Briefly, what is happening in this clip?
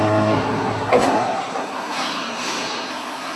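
Automated board-handling line of a concrete block plant running: roller conveyors moving stacks of wooden production boards with a steady mechanical rumble.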